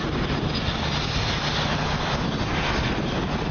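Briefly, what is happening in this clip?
Cessna Citation Excel business jet's twin rear-mounted turbofan engines running at approach power as the jet flies low over the runway to land: a steady jet rumble and hiss.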